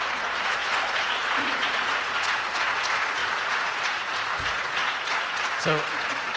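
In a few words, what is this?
audience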